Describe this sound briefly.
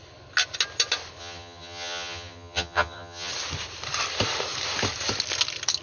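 Assorted handling sounds: scattered clicks, knocks and light clatter with some rustling.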